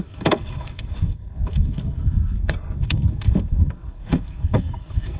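Irregular low rumbling noise with a scattered series of sharp clicks and knocks; the loudest knocks come about half a second and about four and a half seconds in.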